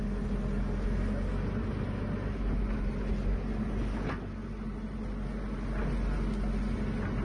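Diesel engine of a Caterpillar tracked excavator running steadily as it digs, with a brief dip in level about four and a half seconds in.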